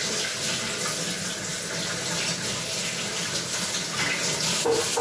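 Steady hiss of water running from a tap, with a couple of short knocks about five seconds in.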